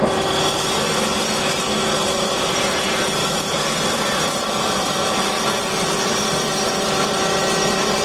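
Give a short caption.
Hyd-Mech S23-A automatic horizontal bandsaw running under power: a steady machine hum with several held tones.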